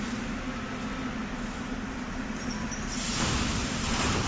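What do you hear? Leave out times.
Metro train standing at an underground platform.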